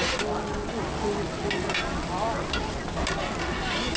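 Food sizzling on a hot cooking surface while a metal spatula scrapes and strikes against it, with several sharp clinks spaced through the sizzle.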